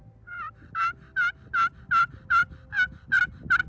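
Friction turkey call worked with a striker, sounding a run of about nine hen-turkey yelps at roughly two and a half a second, the first one faint.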